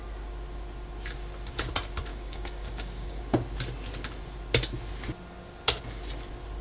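Laptop keyboard typing: soft, irregular keystrokes, with a few sharper key taps in the second half.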